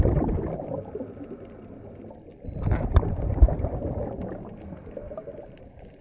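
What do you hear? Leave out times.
A scuba diver breathing through a regulator underwater.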